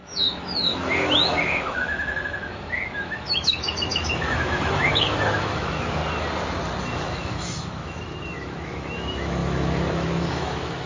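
Male white-rumped shama singing in its cage: varied whistles, upward glides and quick repeated trill notes, busiest in the first half and sparser later. A steady low rumble of road traffic runs underneath.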